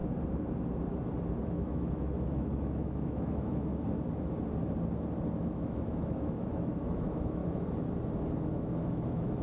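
5th-gen Ram's 6.7L Cummins inline-six turbo diesel pulling under moderate throttle, heard from inside the cab, with a faint steady high turbo whine over the engine drone and road and tire noise. The turbo is building boost to about 13 psi through the stock intake, baffle still in place.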